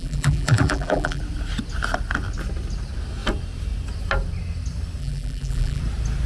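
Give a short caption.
Water poured briefly from a plastic drinking bottle into an aluminium camping kettle.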